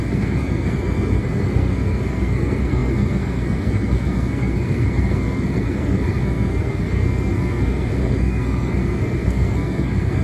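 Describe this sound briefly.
Hotpoint SUTCD97B6PM condenser tumble dryer running steadily, its drum turning with a load of clothes tumbling inside, giving an even low hum from the motor and fan.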